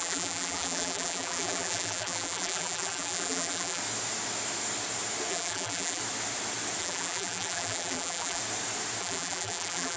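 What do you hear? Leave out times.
Loud, steady hiss of a cutting torch on a track-mounted carriage.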